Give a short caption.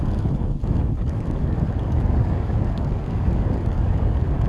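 Wind buffeting the microphone of a camera riding in a high-altitude balloon's payload train.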